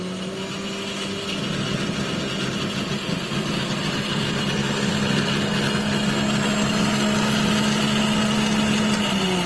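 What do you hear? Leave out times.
Electric food processor's grinder attachment grinding dried thyme leaves into powder.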